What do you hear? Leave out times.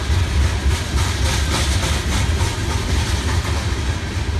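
Coal cars of a BNSF freight train rolling steadily past, with a continuous low rumble and the wheels clicking over the rails.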